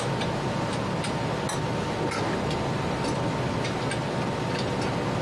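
Scattered small metal clicks and taps from the dies of a Rawley Standard hand grommet press being swapped, the cutting dies taken out and the setting dies fitted; the sharpest click comes about one and a half seconds in.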